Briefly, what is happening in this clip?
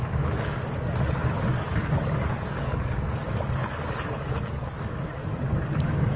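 Gusting wind buffeting the microphone with a low rumble, over the rough wash of choppy harbour water, swelling and easing.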